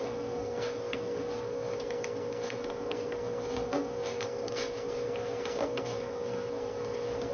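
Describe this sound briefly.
Rubber bands being stretched and wrapped around a scrunched T-shirt, with soft fabric handling and a few light snaps and taps on the tabletop.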